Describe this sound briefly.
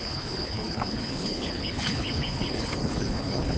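Outdoor nature ambience of insects making a steady high-pitched drone.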